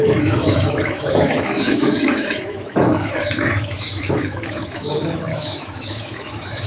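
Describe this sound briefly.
Wooden spatula stirring a wet taro-root and eggplant curry in a nonstick wok: the thick gravy is turned over in wet, sloshing strokes against the pan.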